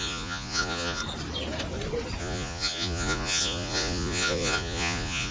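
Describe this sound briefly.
Light metal clinks and clicks, a dozen or so at irregular intervals, from a spanner and loose parts knocking against a rusty small two-stroke engine as it is handled and turned over.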